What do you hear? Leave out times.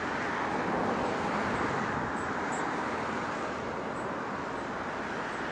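Lockheed C-5M Super Galaxy's four turbofan engines on landing approach.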